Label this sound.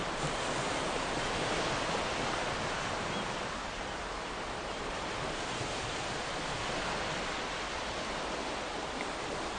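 rushing noise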